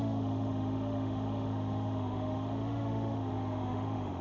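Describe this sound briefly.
Engine of a vehicle towing a bicycle by rope up a snowy trail, running steadily under load.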